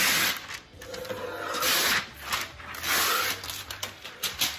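Release paper being peeled off the adhesive back of a peel-and-stick shiplap wall plank, in three loud, noisy pulls a little over a second apart, then a few handling clicks.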